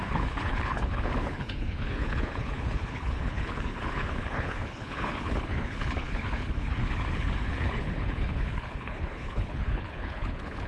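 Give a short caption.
Wind rushing over the microphone and mountain bike tyres running fast over a dirt trail, with frequent clicks and rattles as the bike bounces over rough ground.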